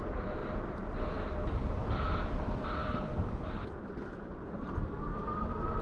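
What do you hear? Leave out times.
Electric bike's hub motor whining while riding, its pitch sliding up and down with speed, over wind rumble on the microphone.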